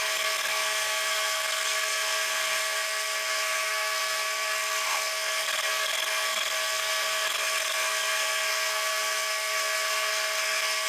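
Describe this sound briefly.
Stick welding on a cracked skidder grapple cylinder ear: a steady crackle and hiss from the arc over an engine running at a constant speed. The engine's pitch steps down and back up a few times.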